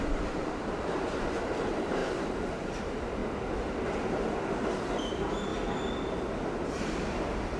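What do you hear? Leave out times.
New York City subway G train arriving in the station.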